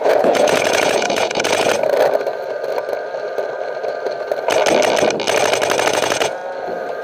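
Paintball marker firing rapid strings of shots: a run of about two seconds at the start, then two shorter bursts around five and six seconds in. A steady hum runs underneath and carries on after the firing stops.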